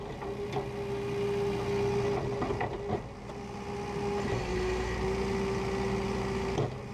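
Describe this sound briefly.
New Holland 170S skid steer's diesel engine running under load while pushing and lifting snow, heard from the operator's seat.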